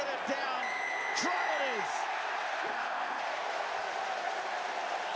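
Rugby stadium crowd cheering and shouting after a try, with a steady high whistle-like tone for about a second near the start.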